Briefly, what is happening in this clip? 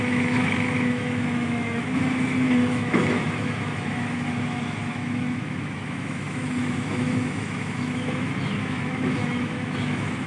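Caterpillar 313D2 GC excavator's diesel engine running steadily as it digs and loads earth into a dump truck.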